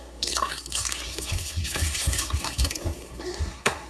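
Chicken broth pouring from a can into a pot of butter-and-flour roux, splashing and trickling into the thick mixture. A couple of light knocks come near the end.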